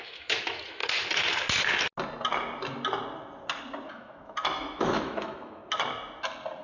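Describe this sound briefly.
Balls clacking and rolling along a wooden marble-run spiral track: a quick clatter of knocks.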